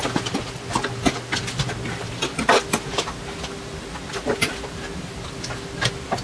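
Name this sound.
clamp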